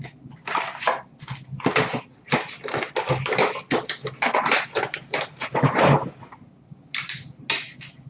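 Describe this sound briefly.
Cardboard hockey-card hobby box being torn open by hand and its wrapped card packs pulled out: irregular bursts of tearing, crinkling and rustling of cardboard and pack wrappers.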